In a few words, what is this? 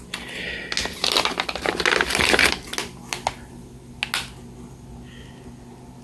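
plastic bag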